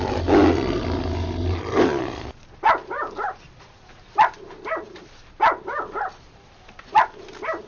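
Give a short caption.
A string of different animal calls one after another.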